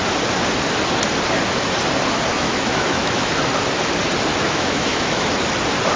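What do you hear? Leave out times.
Steady, even hiss, like static, unchanging throughout.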